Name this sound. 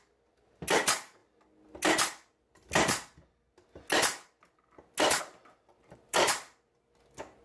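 nail gun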